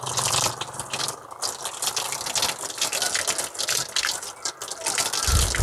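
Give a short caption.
Running water pouring and splashing over a rose plant's root ball as the soil is rinsed off by hand.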